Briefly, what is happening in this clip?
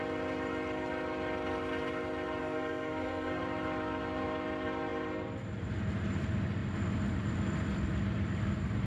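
Several Union Pacific diesel-electric freight locomotives passing at close range, their engines a steady deep rumble.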